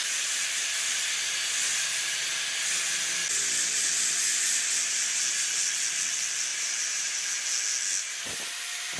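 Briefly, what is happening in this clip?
Electric angle grinder with a sanding disc grinding down wood: a steady motor whine under a loud rasping hiss.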